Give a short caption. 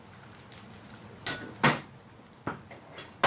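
Hand hammer striking the steel bearing and puller assembly on a jackshaft.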